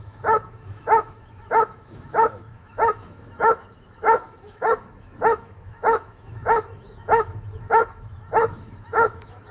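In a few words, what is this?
dog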